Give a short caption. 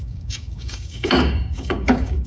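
Scattered light metallic clicks and knocks from sway bar hardware and tools being handled under the car.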